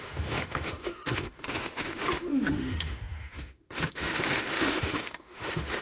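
A cardboard shipping box being opened by hand: irregular scrapes, rustles and knocks from the cardboard flaps and the crumpled paper packing inside.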